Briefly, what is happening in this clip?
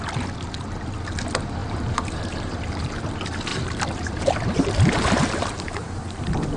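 Water sloshing and splashing around a scuba diver at the surface beside a small boat, with scattered small drips and clicks.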